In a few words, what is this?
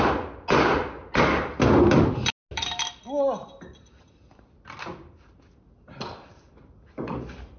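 wooden cabinet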